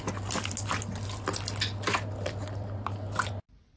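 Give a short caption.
Jelly slime being squished and poked by hand.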